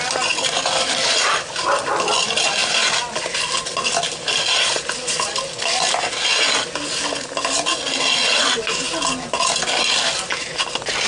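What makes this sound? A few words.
spoon stirring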